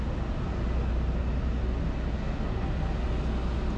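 Steady city street noise: a low rumble of traffic under an even hiss of wind and rain.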